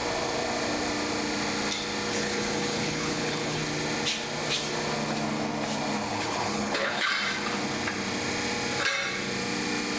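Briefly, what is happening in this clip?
A hydraulic pipe bender's electric pump motor runs with a steady hum.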